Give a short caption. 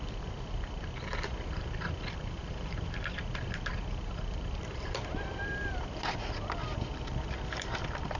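A cat eating dry kibble from a bowl: scattered sharp clicks and crunches at irregular intervals.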